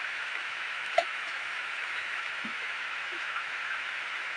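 A steady soft rain-like hiss, with one short sharp crack about a second in and a few faint handling sounds as a machete splits open a smoked bamboo tube and the leaf-wrapped rice inside is pulled out.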